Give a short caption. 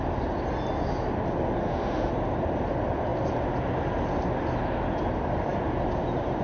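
Steady low rumble of a distant approaching train.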